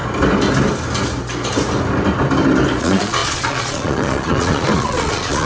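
Wet splashing and dripping as a plastic slotted spoon scoops soft jelly noodles and tapioca pieces out of their syrup into a small glass.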